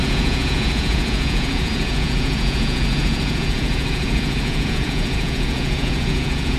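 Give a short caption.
Light helicopter in level flight heard from inside the cabin: steady engine and rotor drone with a constant low hum.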